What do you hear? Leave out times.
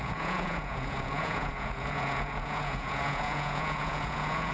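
HPR CT04 radio-controlled offshore catamaran's motor running at speed under a steady rush of spray and water along the hull.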